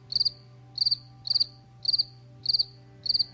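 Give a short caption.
Insect chirping.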